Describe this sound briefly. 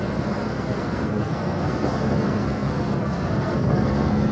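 Grain truck on the road, its engine running steadily under road and rattle noise.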